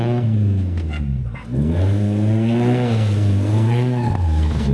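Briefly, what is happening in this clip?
A Peugeot 206 rally car's engine revving hard and dropping back over and over as it drifts around a barrel.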